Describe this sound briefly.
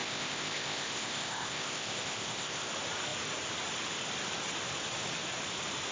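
Waterfall pouring into a river pool, with the current rushing around rocks: a loud, steady rush of water.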